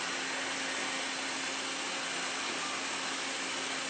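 Coolant jets spraying and splashing inside a Mitsui Seiki HJ63A horizontal machining center: a steady hiss, with a steady low machine hum underneath.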